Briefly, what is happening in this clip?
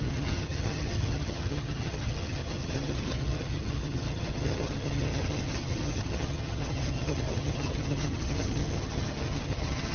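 Freight cars of a container train (flatcars and well cars loaded with military containers) rolling past at speed close by: a steady, loud rush of steel wheels on rail.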